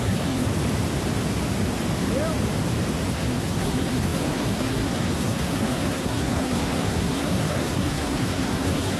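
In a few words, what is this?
waterfall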